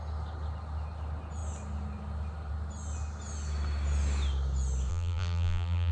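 Small birds chirping in short, repeated falling notes over a low steady rumble that comes in just after the start and grows louder around the middle.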